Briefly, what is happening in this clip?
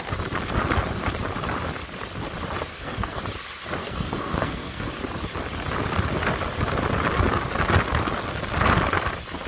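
Heavy rain pouring down in a thunderstorm with strong wind, the downpour swelling and easing in gusts.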